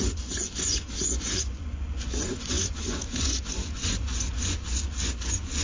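A serrated kitchen knife sawing back and forth through foam flotation blocks in a boat hull, a quick run of rasping strokes about three or four a second with a short break about two seconds in.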